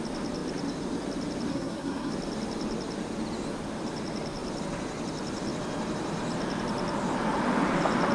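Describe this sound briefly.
Jet noise from a Korean Air Boeing 777-300ER's GE90 engines.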